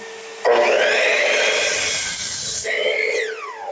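Miter saw cutting through a pine 2x4: a loud cut starts suddenly about a second in and lasts about two seconds. Near the end the blade winds down with a falling whine. A shop vac drawing the dust through a cyclone dust separator hums steadily underneath.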